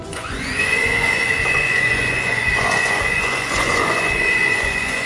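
Handheld electric mixer switched on, its motor whine rising quickly and then holding at a steady high pitch as the beaters whip ube cake batter in a stainless steel bowl.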